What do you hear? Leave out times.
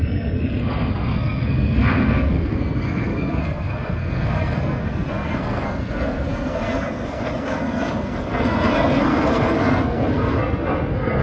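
F-35 fighter's single Pratt & Whitney F135 jet engine on a low, gear-down approach.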